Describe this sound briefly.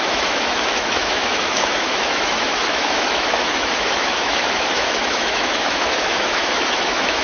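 Waterfall: a steady rush of falling water, an even hiss with little low rumble and no breaks.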